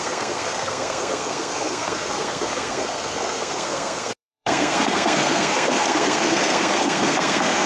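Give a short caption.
Steady rush of flowing stream water.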